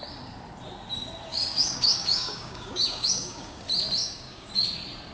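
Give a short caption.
Small birds chirping.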